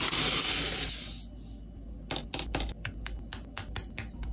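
Plastic model-kit parts handled on a table: a short rustle, then a run of small sharp plastic clicks, about four a second, as snap-fit pieces are pressed and clicked together.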